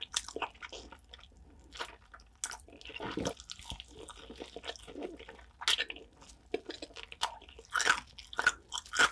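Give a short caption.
Close-miked eating sounds: wet chewing and crackly bites of cheese-seasoned fried chicken and spicy carbonara ramen noodles.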